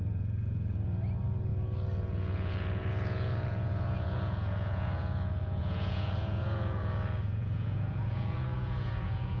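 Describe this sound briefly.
Stock Polaris General XP4 UTV's twin-cylinder engine running steadily under way, its pitch rising and falling with the throttle over a constant low hum.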